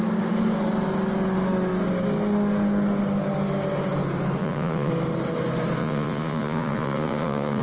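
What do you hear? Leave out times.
Several small four-cylinder 1300 cc touring-car engines running hard on a wet track, their pitches rising and falling as the cars pass and change gear.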